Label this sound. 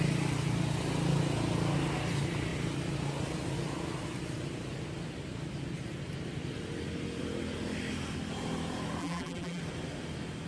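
vehicle engine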